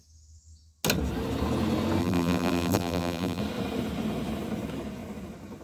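A solenoid clicks in about a second in, and the 1985 Club Car's electric drive motor runs at full speed, spinning the jacked-up wheels with a steady running noise and a faint rising whine. There is a second sharp click near three seconds in, and the sound gradually fades toward the end. The top speed engaging shows the solenoid contacts are good.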